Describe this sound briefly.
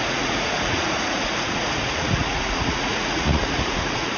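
Mountain river rapids rushing and splashing over boulders: a steady roar of white water.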